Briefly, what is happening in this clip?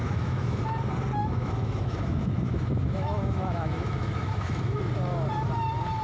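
Truck engines running close by as trucks roll past and pull in.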